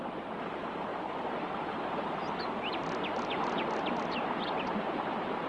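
Waterfall rushing steadily into a pool, an even hiss of falling water. A run of short high chirps comes in about two and a half seconds in and lasts a couple of seconds.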